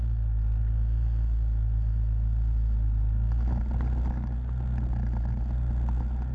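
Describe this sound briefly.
Yamaha Grizzly ATV's single-cylinder engine running steadily as the quad is ridden along, heard up close from the machine itself.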